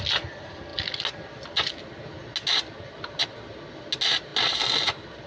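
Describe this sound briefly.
Stick (arc) welding: a run of sharp crackles and clicks as the electrode strikes the arc.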